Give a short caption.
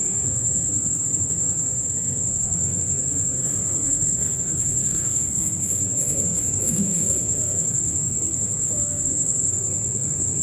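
Chopped onions frying in hot oil in a kadhai and being stirred with a steel spoon.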